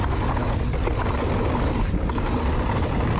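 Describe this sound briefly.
Mountain bike descending a rough dirt trail: wind buffeting the microphone and tyres rumbling over dirt, with many quick knocks and rattles from the bike over bumps.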